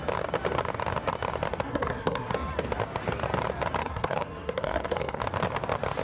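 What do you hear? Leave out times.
Aerial fireworks display: a continuous barrage of dense, rapid crackling from crackle-effect star shells, with louder bangs mixed in.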